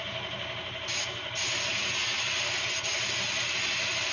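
Compressed-air spray gun hissing steadily as it sprays paint onto an iron grill, starting about half a second in, over the steady low hum of the air compressor that feeds it.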